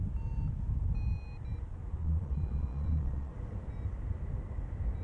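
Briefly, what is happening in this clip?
A paraglider's variometer beeping in short beeps that shift in pitch, the tone it gives when the glider is climbing in lift. A steady rumble of wind on the microphone runs underneath and is louder than the beeps.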